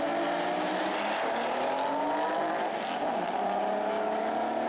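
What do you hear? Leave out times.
A stream of Porsche 911s going by one after another, their flat-six engines revving up in overlapping rising tones as each car pulls away.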